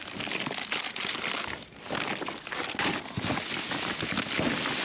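Plastic bags and wrapped packages crinkling and rustling as gloved hands rummage through them, a steady run of quick crackles.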